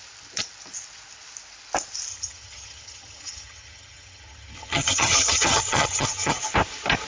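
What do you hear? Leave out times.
Flour-coated meatballs shallow-frying in oil in a frying pan, sizzling lightly with scattered sharp clicks and spits as a metal spoon turns them.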